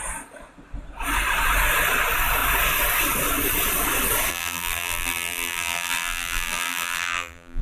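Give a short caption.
Hot air rework station blowing a steady hiss of air onto a chip's reballing stencil, melting the solder paste into solder balls.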